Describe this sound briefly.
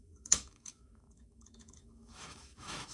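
Handling noise from a Milwaukee M18 5Ah battery pack being taken apart by hand: its loose circuit board and plastic casing give scattered clicks, knocks and short scrapes, with a few sharper clicks, over a faint steady hum.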